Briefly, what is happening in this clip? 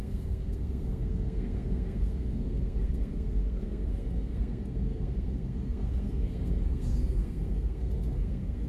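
Steady low rumble in the cabin of an Airbus A321neo taxiing, its CFM LEAP-1A engines at low taxi power, with a pair of steady mid-pitched hums.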